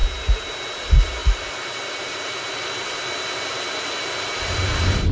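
Steady rushing jet-engine roar that builds a little and cuts off suddenly near the end. In the first second and a half it is joined by heavy low thumps in two pairs, like a heartbeat.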